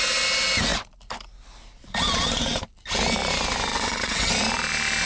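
Power drill boring a hole through a plastic center-console lid, its motor whine wavering in pitch under load. It stops about a second in, runs again briefly, and then runs from about three seconds in until near the end.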